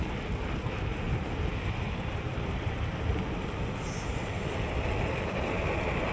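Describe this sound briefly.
Mountain bike coasting fast downhill on asphalt: rumbling tyre noise and wind on the camera microphone, with a faint steady whine that slowly drifts in pitch.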